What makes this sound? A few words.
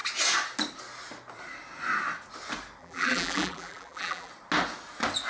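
breathing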